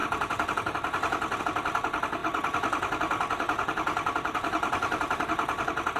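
Ford 6.0L Power Stroke V8 diesel cranking over on its starter without firing, with a steady, rapid, even chugging rhythm. The engine is being turned over to build oil pressure and bleed air out of the high-pressure oil system after injector work.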